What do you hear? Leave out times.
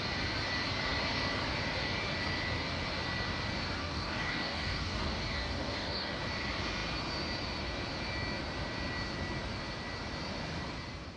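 Boeing 737-300 freighter's CFM56-3 turbofans at takeoff thrust as the jet accelerates away down the runway and climbs out.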